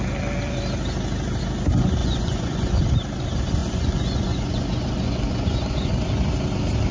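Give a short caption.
Four-wheel-drive ute's engine running with a steady low hum.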